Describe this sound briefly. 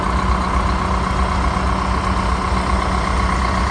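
Liebherr mobile crane's diesel engine running steadily at idle with a constant high whine over a low rumble.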